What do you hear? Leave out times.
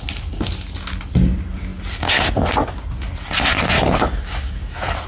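Pages of a large hardcover picture book being opened and turned: several short bursts of paper rustling.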